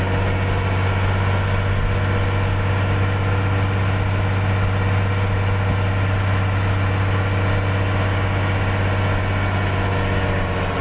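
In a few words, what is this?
truck engine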